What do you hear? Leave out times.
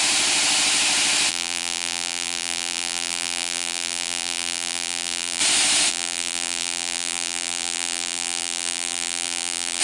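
A band saw mill, driven by its stationary engine, runs steadily while it rips a mango-wood beam lengthwise. The engine's even hum and the hiss of the blade in the wood go on without a break.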